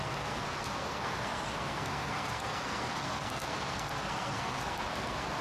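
Steady, even background hiss of outdoor ambience, with a few faint ticks.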